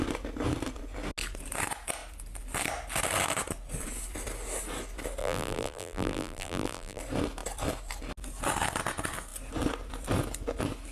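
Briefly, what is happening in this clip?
Close-miked biting and chewing of white, frosty freezer ice.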